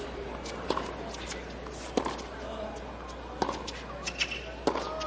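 Sharp single taps of a tennis ball bounced on the hard court between points, irregularly spaced about a second apart, over a low steady arena hum and faint crowd voices.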